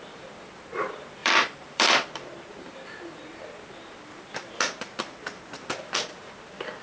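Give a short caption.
Fingers tapping and knocking on a hard surface close to the microphone.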